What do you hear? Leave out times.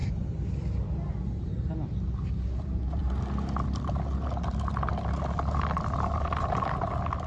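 Toy tractor's small electric motor and gears whining as it drives over paving stones pulling a mud-loaded trolley.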